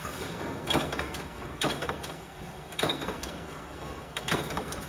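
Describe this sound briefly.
Mechanical punch presses stamping sheet metal.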